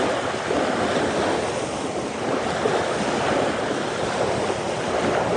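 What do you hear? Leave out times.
Small sea waves breaking and washing up the shore.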